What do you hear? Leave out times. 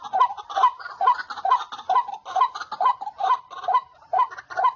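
White-breasted waterhen calling.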